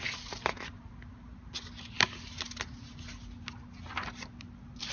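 Light footsteps and camera handling noise: scattered soft clicks and rustles with one sharper click about two seconds in, over a faint steady hum.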